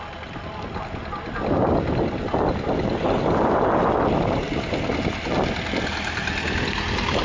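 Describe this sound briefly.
A small Chevrolet Spark hatchback drives slowly up toward the microphone, its engine running with a steady low hum that sets in as it pulls alongside.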